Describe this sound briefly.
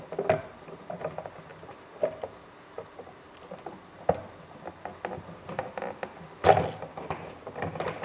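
Small clicks, taps and scrapes of a small screwdriver working in the release holes of a push-in (backstab) wall outlet as wires are freed and pulled out.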